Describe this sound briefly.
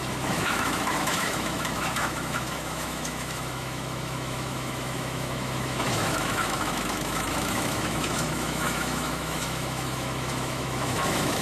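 Screw-type wood chipper with a 14 hp petrol engine running steadily while its auger crushes branches into chips, with wood cracking and splintering.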